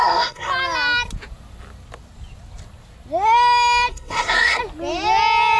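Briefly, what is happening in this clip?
A child singing a short wordless tune in held notes.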